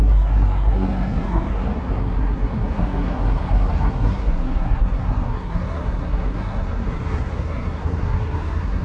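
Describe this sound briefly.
Town street ambience: a steady low rumble of road traffic.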